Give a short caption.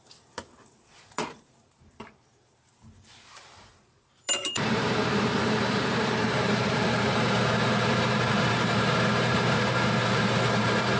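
A few light clicks.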